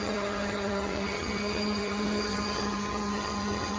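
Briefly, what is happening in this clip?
Small right-angle die grinder with an abrasive disc spinning up and running at a steady high whine while it dresses the steel face of a ball-peen hammer.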